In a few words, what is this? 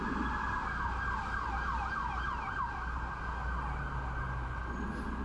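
siren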